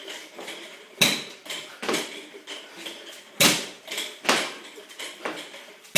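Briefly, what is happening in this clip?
Barbell loaded with bumper plates (185 lb) coming back down to the floor after each power clean.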